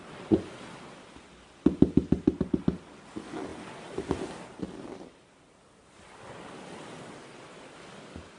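Ocean waves washing in slow swells. A single knock comes about half a second in, then a quick run of about ten sharp taps and a few softer clicks.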